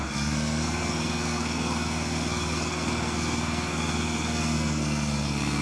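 Ajax Fiori Argo 2000 self-loading concrete mixer's engine running steadily while the machine works its loading bucket; its pitch steps up a little just after the start.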